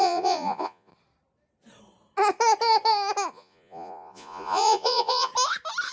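A baby giggling in three loud bouts of quick, high-pitched pulses, the last bout the longest.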